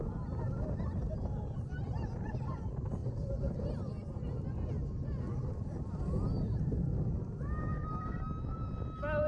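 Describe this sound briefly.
Riders screaming on a water coaster's drops and turns, many long falling cries one after another, over a steady rush of wind and ride rumble on the chest-mounted microphone.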